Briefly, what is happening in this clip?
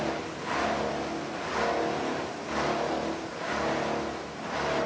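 Plastic bottle recycling line machinery running.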